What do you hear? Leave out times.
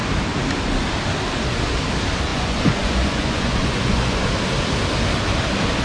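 Steady rushing of a small waterfall pouring over rocks into a pool.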